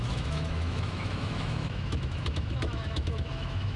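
Short school bus engine running as the bus is driven, heard from inside the cab with a steady low drone.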